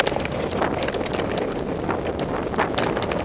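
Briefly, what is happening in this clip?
Mountain bike ridden fast down a dirt singletrack, heard from a camera riding on the bike or rider: a steady rush of tyre and wind noise, with frequent clicks and rattles as the bike jolts over rocks and roots.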